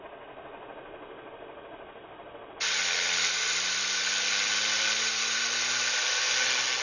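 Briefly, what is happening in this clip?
Compressed air hissing loudly from a thin nozzle onto a spinning fidget spinner bearing.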